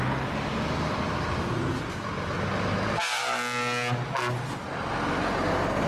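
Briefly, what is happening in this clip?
Truck air horn sounding as a tractor unit drives past.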